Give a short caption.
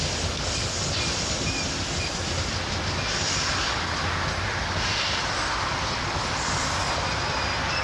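Loaded iron-ore train of open ore wagons rolling by slowly on a curve: a steady low rumble of wheels on rail, with short, thin wheel squeals from time to time.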